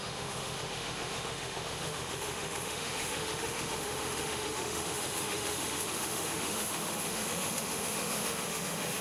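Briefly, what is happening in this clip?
English Electric DG-class diesel-electric locomotive running under power as it hauls a train of carriages past.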